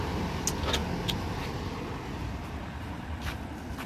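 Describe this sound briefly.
A motor vehicle passing along the street.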